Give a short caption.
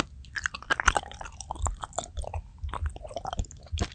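Close-miked ASMR chewing of soft, fudgy planet-shaped chocolates, which have not been frozen, with many short sticky mouth clicks and smacks coming steadily.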